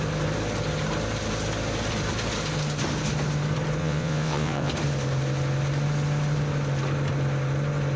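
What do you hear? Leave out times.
Old truck's engine heard from inside the cab while it drives slowly over a rough muddy track. The engine runs steadily, its note stepping up and down several times as the revs change.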